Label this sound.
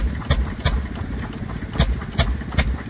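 stationary engine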